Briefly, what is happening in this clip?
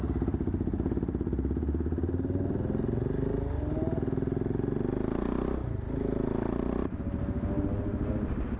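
KTM 690 Duke's single-cylinder engine running through an Akrapovič exhaust while riding in town traffic, its revs rising and falling several times.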